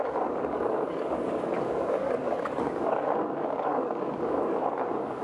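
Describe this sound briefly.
Skateboard wheels rolling steadily over wet, rough asphalt, a continuous gritty rumble with scattered small ticks, mixed with wind on the microphone.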